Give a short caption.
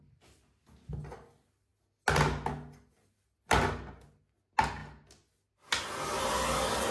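Several separate knocks and clatters of loose parts being handled, with silence between them.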